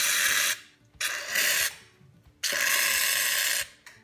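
Aerosol can of Barbasol shaving cream spraying foam in three hissing spurts, the last and longest about a second.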